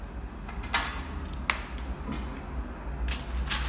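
Four sharp metallic clicks and clinks from small hand tools and brass fittings being handled on a stone countertop. The first, about a second in, is the loudest and rings briefly and high. A steady low hum runs underneath.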